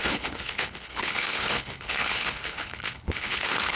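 Plastic packaging crinkling and rustling in irregular bursts as hands pull at it to get it open.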